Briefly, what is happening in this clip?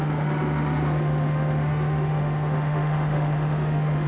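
Kubota compact excavator's diesel engine running with a steady hum, its hydraulics working as the machine swings and moves its boom and grapple.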